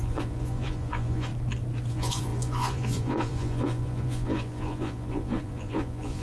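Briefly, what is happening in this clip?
Close-miked crunching and chewing as pieces of a soft-baked protein cookie are bitten off and eaten, with scattered crisp crackles over a steady low hum.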